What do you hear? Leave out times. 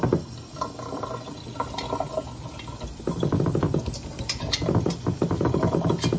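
Wet hands pressing and patting raw kibbeh mixture flat into a glass baking dish: a run of short, soft pats.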